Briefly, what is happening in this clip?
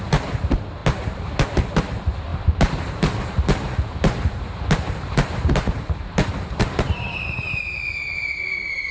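Daylight fireworks.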